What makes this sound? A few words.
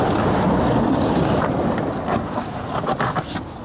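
wind and surf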